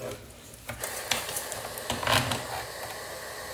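Clicks and light rattling of a car antenna plug and cable being handled and pushed into the antenna socket on the back of a car radio head unit, over a faint steady hiss.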